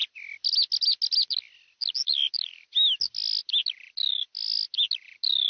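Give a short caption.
Eurasian skylark singing: a continuous, rapid stream of high chirps and whistles with no pause.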